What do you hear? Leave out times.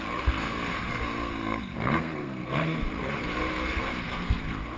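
Motocross dirt bike engine revving up and dropping back over and over as the rider accelerates and shifts through a lap, heard from a helmet-mounted camera.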